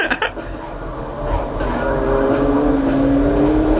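Sports car engine pulling under acceleration, its note climbing slowly and steadily for the last two and a half seconds.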